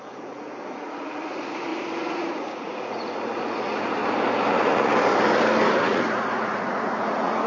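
A motor vehicle passing close by on the road: a rush of tyre and engine noise that swells to a peak about five seconds in and then stays nearly as loud.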